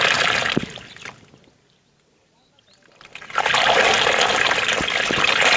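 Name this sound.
pouring water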